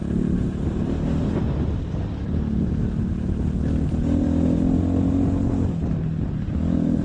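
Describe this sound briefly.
Templar 250 dirt bike engine running under the rider on a trail ride, its note rising and falling as the throttle is opened and eased, dropping off briefly several times.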